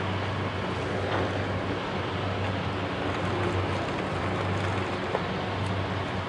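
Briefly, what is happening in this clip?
Tractor's diesel engine running steadily with a low hum while the tractor drives off carrying the loaded bale grabber.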